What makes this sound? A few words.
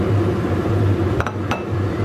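hum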